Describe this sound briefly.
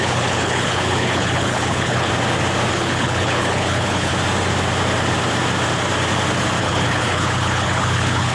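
JR Hokkaido KiHa 183 series diesel railcars idling with a steady low hum.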